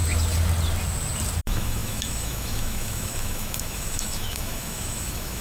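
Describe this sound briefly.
Outdoor ambience with a small wood fire crackling: scattered sharp clicks.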